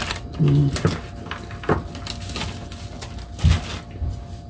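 Soft scattered knocks and light rustles of a dry sheet of gim (roasted seaweed) being handled and laid on a bamboo rolling mat, with a short spoken syllable just under a second in.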